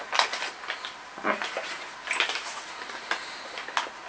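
Scissors snipping open a small plastic snack packet, with short crinkles of the packaging between the cuts, a handful of faint, sharp crackles spread over a few seconds.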